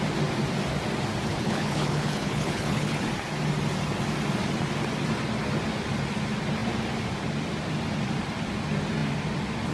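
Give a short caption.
Steady machinery hum with a hiss over it, the room tone of an aquarium hall from its water pumps and air handling.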